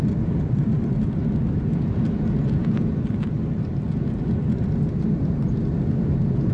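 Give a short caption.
Cabin noise of an Airbus A330-300 with Rolls-Royce Trent 772B engines at touchdown and landing rollout.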